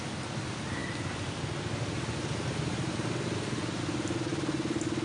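An engine running steadily, getting louder in the second half.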